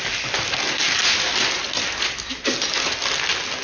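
Zip-top plastic bag of dog treats rustling and crinkling as it is handled, densest from about one to two and a half seconds in, with a few light knocks.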